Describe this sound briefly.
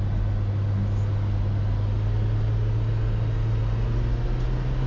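Suzuki 4x4's engine running under load as it climbs, heard from inside the cab.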